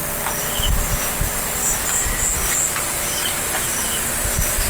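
Crickets chirping faintly: short high-pitched chirps repeating in small clusters. A few soft low thumps about a second in and again near the end.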